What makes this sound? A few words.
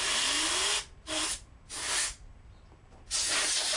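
air blow gun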